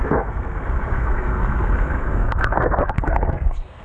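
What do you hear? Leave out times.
Water heard through a camera held under the surface of a creek: a muffled, steady low rumble.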